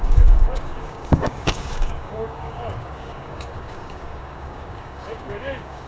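A rifle firing party getting ready for a volley: a low thump at the start, two sharp clicks of rifle handling about one and a half seconds in, then faint, distant shouted drill commands, short and clipped. No shots are fired yet.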